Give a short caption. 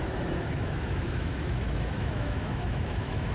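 City street traffic: a steady wash of motorbike and car noise.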